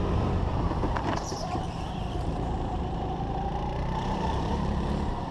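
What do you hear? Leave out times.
Kart engine running hard from the driver's seat, its pitch rising and falling as the kart accelerates and lifts through the laps, with two sharp knocks.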